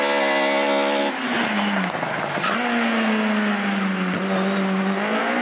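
Slalom race car engine held at high revs, then dropping in pitch about a second in as the car slows for a tight turn, running lower through the turn and rising again near the end as it accelerates away.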